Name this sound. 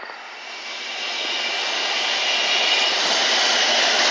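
subway train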